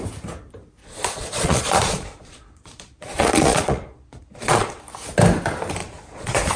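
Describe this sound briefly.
Utility knife slitting packing tape on a cardboard box, a series of irregular scraping cuts.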